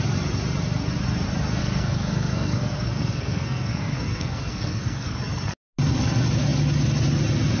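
Steady low rumbling background noise, with a brief moment of total silence about five and a half seconds in.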